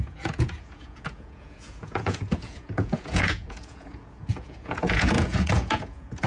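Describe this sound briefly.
Irregular knocks and thuds with rustling from hands-on work inside a small boat cabin: panels, tools and a cable being handled.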